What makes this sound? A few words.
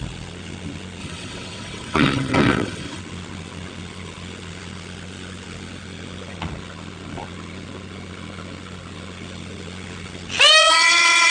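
human voice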